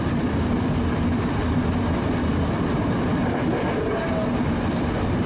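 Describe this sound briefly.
Train running steadily at speed, heard from inside a carriage: a loud, even rumble and rattle of the wheels on the track, with a steady low hum underneath.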